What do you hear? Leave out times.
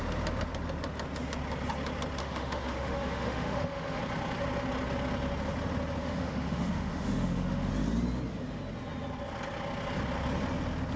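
A 1995 Volvo WIA semi tractor's 12.1-litre Volvo D12 diesel engine running steadily as the truck is driven slowly.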